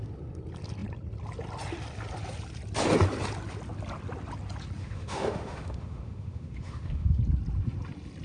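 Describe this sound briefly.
Water splashing and sloshing as a bamboo polo fish trap is plunged and worked in shallow pond water by a person wading, with about seven separate splashes.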